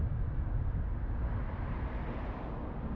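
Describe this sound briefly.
Car driving along: steady low road and wind rumble.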